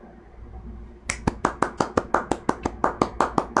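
A quick, even run of sharp clicks by hand, about five a second, starting a little over a second in after a short near-silence.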